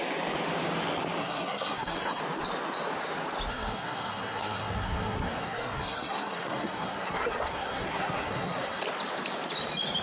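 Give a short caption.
Steady rush of river water flowing past, with small birds chirping in short bursts a few times.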